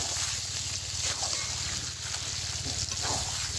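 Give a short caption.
Chicken skin and spiced masala frying in a kadai, a steady sizzle as it is cooked down and stirred, over a steady low hum.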